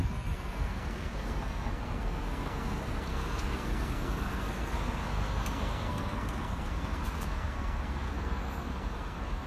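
Steady city street traffic noise, an even wash of passing cars with a low rumble underneath.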